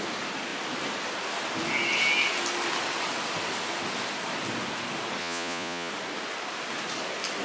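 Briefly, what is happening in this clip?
Steady rain falling into a shallow puddle on paved ground, with scattered sharp drop splashes.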